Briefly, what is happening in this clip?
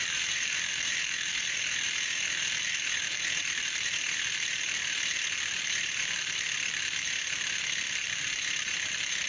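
Freehub of a Vision Metron 55 rear wheel clicking as the wheel coasts on a stand, the pawl clicks coming so fast that they run together into a steady high buzz. It gets slightly quieter as the wheel slows. The hub has been run in for about 500 km.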